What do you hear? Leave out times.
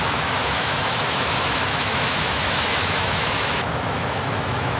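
Steady rain falling, an even hiss.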